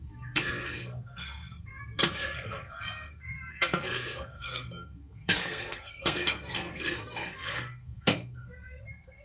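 A metal utensil clinking and scraping against a pot of hot water, in sharp knocks every second or two, as a block of butter is prodded in it.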